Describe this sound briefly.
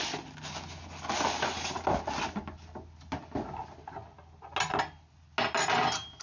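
A cardboard model box and its white inner packaging being handled and slid about on a wooden tabletop: irregular scraping and rubbing, broken by several sharp knocks as the packaging meets the table.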